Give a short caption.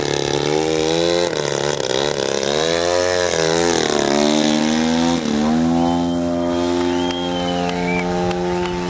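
Radio-controlled aerobatic model airplane's engine running in flight. Its pitch drops and rises again and again as the plane manoeuvres.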